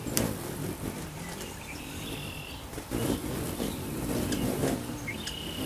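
Hummingbirds at a nectar feeder: the hum of their wings rises and fades as they dart past. Twice there is about a second of high, squeaky chattering, the kind they make while chasing each other off the feeder. Two sharp clicks come through as well, one just after the start and one about halfway.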